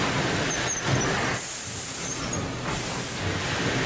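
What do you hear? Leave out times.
Automatic bag-packaging machine running steadily.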